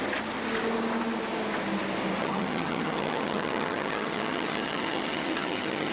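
Loud, steady engine and machinery noise running without a break, with a faint hum that shifts in pitch partway through.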